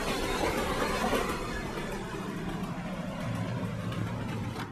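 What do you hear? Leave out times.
Diesel locomotive hauling a train past on a steel bridge: a broad wash of rail and engine noise that settles into a low steady engine drone.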